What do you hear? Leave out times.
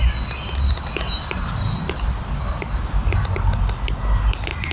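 Mixed songbird chorus in park trees: many different birds chirping and singing short phrases.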